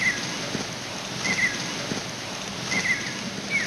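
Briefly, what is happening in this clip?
A bird calling outdoors.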